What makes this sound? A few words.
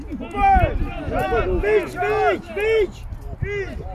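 shouting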